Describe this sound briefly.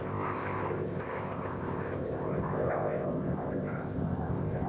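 Lockheed Martin F-35A fighter jet flying overhead, its single Pratt & Whitney F135 afterburning turbofan giving loud, continuous jet noise.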